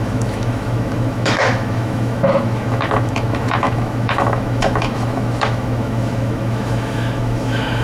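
About ten light clicks and taps of coloring tools being handled on a table, the loudest about one and a half seconds in and the rest spread over the next four seconds, over a steady low hum.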